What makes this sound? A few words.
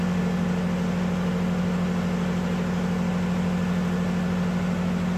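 machine hum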